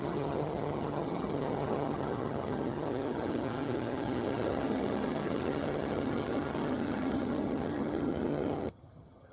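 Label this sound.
train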